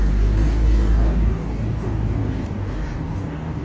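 City street ambience: a heavy low rumble, strongest for the first second and a half, then steady traffic noise with voices of people passing.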